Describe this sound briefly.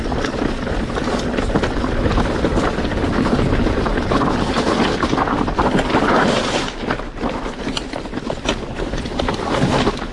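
Mountain bike riding down a rocky trail: the tyres roll over loose stones and the bike rattles with many short knocks, with wind noise on the microphone.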